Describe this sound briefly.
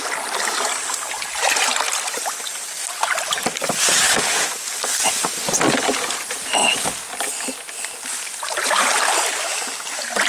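Kayak paddling on flat water: the paddle blades dip and splash in an irregular rhythm, with small knocks and rustles from the boat.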